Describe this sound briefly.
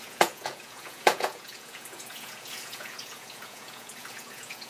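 Water dripping and running in a kitchen sink during fish preparation, with scattered light clicks and knocks of knife work on a cutting board.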